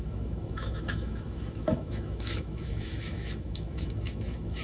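Paintbrush strokes spreading Mod Podge glue over a painted plaque: faint, short, repeated brushing rubs, with one sharp click about two seconds in.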